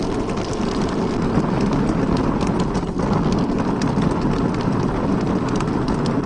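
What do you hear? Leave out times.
Drift trike rolling over rough asphalt at speed, with a steady crackling road rumble and wind noise on the mounted microphone.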